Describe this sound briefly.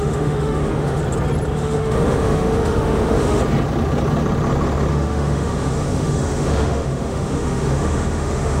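Ikarus EAG E95 coach's Scania diesel engine running, heard from inside the passenger cabin: a steady low hum.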